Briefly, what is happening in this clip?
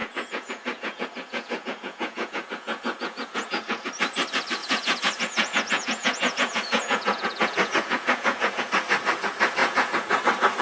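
LMS Black 5 two-cylinder steam locomotive hauling a goods train, its exhaust beats chuffing in an even rhythm.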